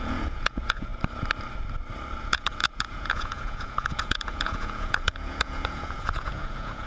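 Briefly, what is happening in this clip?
Dirt bike engine running as the bike rides a rough dirt trail, its pitch rising and falling slightly with the throttle, with frequent short knocks and rattles from the bumpy ground.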